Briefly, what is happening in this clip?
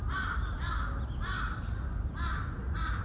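Outdoor bird calls over a steady low rumble.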